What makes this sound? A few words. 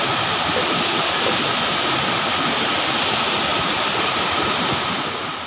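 river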